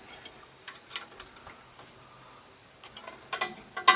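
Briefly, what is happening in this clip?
Metal clicks and clinks of a brake spring tool working a shoe return spring onto the anchor post of a 2000 Chevy 3500's rear drum brake.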